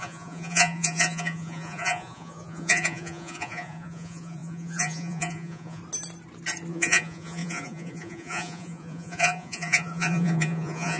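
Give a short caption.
Light metallic clicks and clinks, many in quick succession.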